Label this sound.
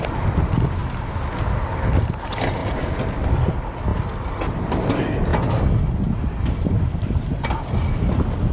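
freight train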